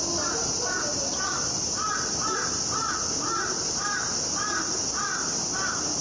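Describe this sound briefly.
Steady high-pitched drone of cicadas.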